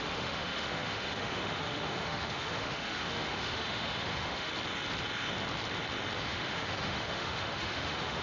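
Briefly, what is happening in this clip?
Royal Enfield Continental GT650's parallel-twin engine running steadily at full throttle near top speed, with heavy wind rush over the handlebar microphone.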